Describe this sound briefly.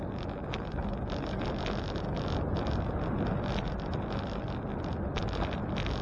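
Bicycle ride with wind rushing over the microphone and steady road noise, broken by frequent small rattles and knocks.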